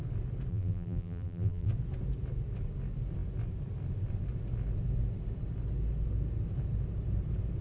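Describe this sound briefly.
Steady low rumble of a car driving at city speed, engine and road noise heard from inside the cabin.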